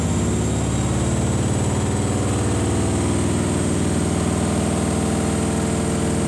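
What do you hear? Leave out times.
Samsung front-loading washing machine ramping up a high-speed spin in service mode, its drum climbing to about 1,200 rpm.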